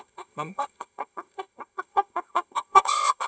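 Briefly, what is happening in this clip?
Domestic hens clucking softly.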